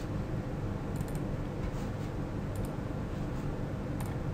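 A few faint computer mouse clicks, some in quick pairs, over a low steady background hiss.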